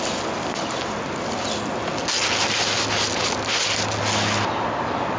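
Rustling and scraping of leaves, soil and bark mulch as a heuchera is pulled up out of the bed, in a loud uneven burst of about two seconds midway.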